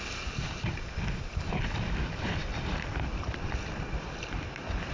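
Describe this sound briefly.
Shallow surf washing and splashing around a large stingray as it is handled in the wash.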